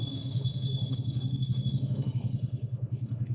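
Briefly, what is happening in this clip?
A motor-vehicle engine running close by in traffic.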